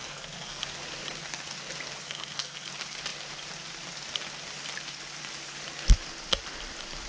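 Footsteps rustling through dry grass and fallen leaves, a steady crackle with scattered light ticks, and one dull thump a little past five and a half seconds in.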